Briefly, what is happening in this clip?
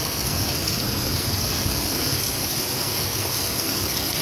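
Steady rain falling on a street and pavement, a constant hiss.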